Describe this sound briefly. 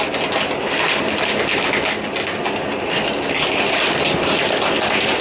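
Foil wrapper of a Pokémon card booster pack crinkling and crackling in the hands as the pack is opened and the cards are pulled out: a dense, continuous run of crackles.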